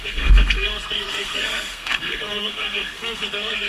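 Indistinct distant voices around a BMX start gate, with a single loud low thump on the microphone about half a second in.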